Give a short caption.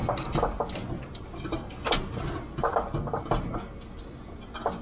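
Irregular metal clanks and clicks from shop work under a semi truck as a heavy transmission is moved into position to be stabbed into the clutch, over a steady low hum.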